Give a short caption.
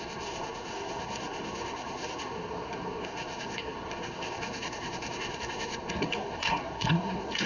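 Hands handling tools and small parts on a wooden workbench over a faint steady hum.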